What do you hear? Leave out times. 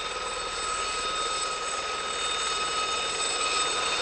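Aérospatiale Gazelle helicopters hover-taxiing, with the steady high whine of their turboshaft engines and Fenestron shrouded tail rotors over rotor noise. The sound grows steadily louder as the lead helicopter draws close.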